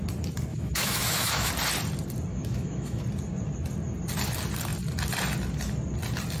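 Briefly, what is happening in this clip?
Crinkling, scraping rustles as a skunk rummages and pushes plush toys about on a woven mat.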